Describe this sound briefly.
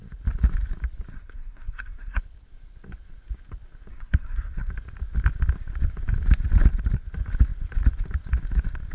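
Wind buffeting the microphone over the rumble and rattle of a mountain bike riding a rough dirt trail.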